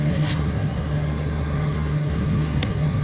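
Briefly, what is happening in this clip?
A steady low motor hum with a few clicks.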